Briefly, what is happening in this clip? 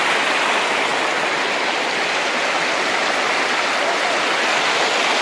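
Muddy floodwater rushing along a flooded street in a steady, unbroken rush.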